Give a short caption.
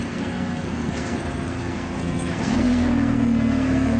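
Diesel engine of the single-deck bus ENL74 heard from inside the saloon, the engine note swelling and rising and falling in waves as the bus accelerates and eases off.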